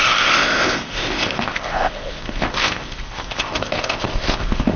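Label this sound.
aluminium foil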